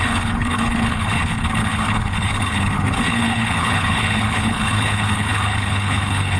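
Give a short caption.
Motorcycle engine running at road speed, heard from a camera mounted on the bike, with steady wind rush.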